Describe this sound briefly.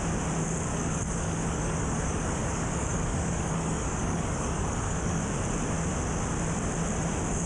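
Single-engine propeller aircraft in flight: a steady drone with a constant low hum under heavy rushing air noise.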